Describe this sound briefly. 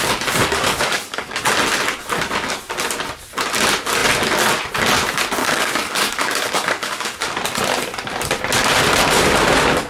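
Stiff, hard paper being handled and crinkled: a continuous run of rustling and crackling.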